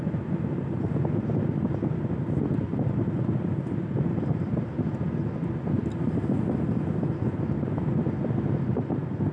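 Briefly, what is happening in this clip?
Steady road and engine noise inside a moving car's cabin.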